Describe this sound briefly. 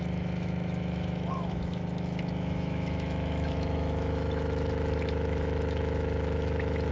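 12-volt camper diaphragm water pump, rigged as a jet ski bilge pump, running steadily with a hum while it pumps bilge water out of the hull, with water spilling from the outlet.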